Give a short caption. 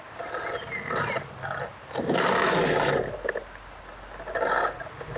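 Friction-powered (inertia) toy race car pushed along a table, its flywheel gearing whirring in two short spells.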